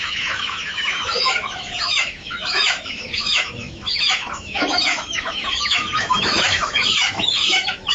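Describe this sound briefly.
A flock of tiger chickens clucking and squawking without a break, with many short, sharp calls overlapping one another as birds are caught and held up by their legs for weighing.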